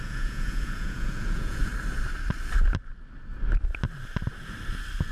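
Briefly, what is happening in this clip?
Water rushing and splashing under a wakeboard as it skims and carves across a lake, with wind buffeting the microphone; the spray swells into louder surges several times.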